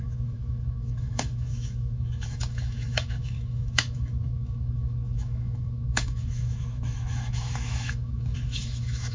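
A paper sticker being peeled from its sheet and pressed onto a journal page: soft paper rustles and a few small clicks, over a steady low hum.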